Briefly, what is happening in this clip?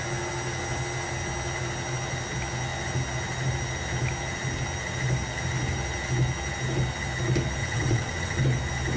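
KitchenAid Artisan stand mixer starting up and running steadily with its paddle attachment, a steady motor whine and hum as it beats butter, sugar, flour and cinnamon into cookie dough.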